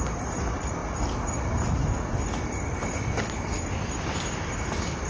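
Steady chirring of insects in the woods, with scattered footsteps and rustling in brush as someone walks.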